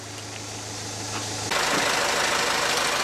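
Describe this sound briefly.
A car's engine running at a slow crawl as its tyre rolls over plastic toys, which crack and snap under the wheel in several bursts of sharp breaking.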